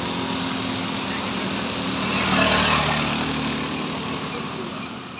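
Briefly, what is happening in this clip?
Engines of motorcycles and a car passing on a steep hill road.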